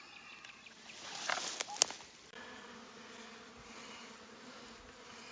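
A rustling scrape ending in a sharp click near the middle, then a steady low insect buzz that starts about two and a half seconds in and keeps on.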